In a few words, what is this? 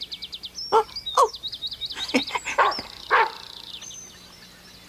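dog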